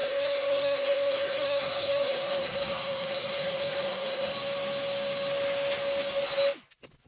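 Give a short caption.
Vacuum running with a steady whine, its hose sucking leftover yellow jackets and scraps of paper nest off the bottom of a plastic bin, with a few brief knocks as debris is pulled in.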